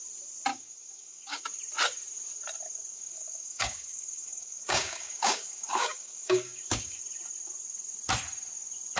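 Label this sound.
chopping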